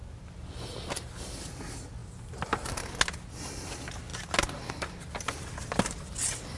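Cloth towel rubbing and pressing on a plastic door sill guard: faint scrapes and rustles, with a few sharp clicks about two and a half, four and a half and five and a half seconds in, over a low steady hum.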